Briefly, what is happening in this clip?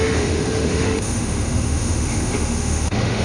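Steady low engine rumble of airport apron vehicles.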